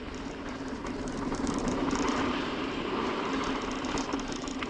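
Mountain bike rolling fast down a dirt singletrack: tyres rumbling over the ground while the bike rattles and clicks over roots and bumps, louder from about one and a half seconds in.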